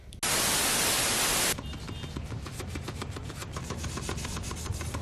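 A burst of loud static hiss lasting just over a second, starting abruptly and cutting off abruptly. It is followed by fainter crackling noise with many small clicks.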